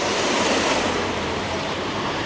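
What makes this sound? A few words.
street ambience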